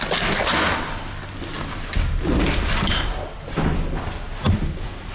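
Scuffing and rustling with scattered knocks, then two sharp thuds near the end.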